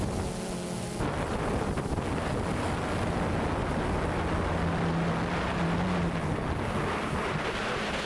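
DJI Phantom 2 quadcopter's brushless motors and propellers running steadily in flight, heard from the onboard camera as a loud hum under heavy wind noise on the microphone, the hum strongest about halfway through.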